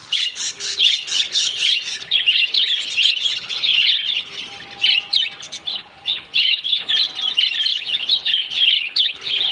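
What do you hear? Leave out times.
A flock of budgerigars chattering: a dense, continuous stream of warbling chirps and short sharp calls.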